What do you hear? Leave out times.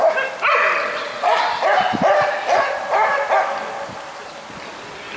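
Dog barking and yelping in a quick series of high calls.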